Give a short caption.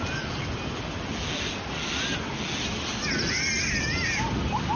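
Storm and forest ambience.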